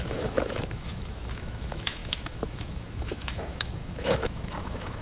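Small wood kindling fire crackling in a steel fire ring, with scattered sharp pops and clicks, while a paper bag rustles and kindling sticks are pulled out of it.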